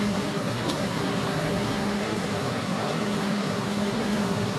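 Steady mechanical hum with a hiss beneath it, even throughout, with one faint click about a second in.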